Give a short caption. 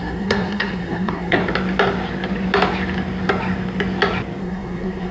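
A spoon clinking irregularly against the inside of a ceramic mug while stirring.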